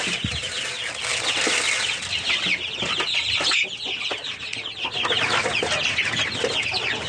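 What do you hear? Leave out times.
A crowd of young chicks and ducklings peeping constantly, many short high chirps overlapping.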